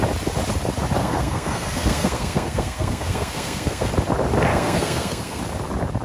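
Rough sea waves breaking and churning into foam, a steady loud surf, with wind buffeting the microphone.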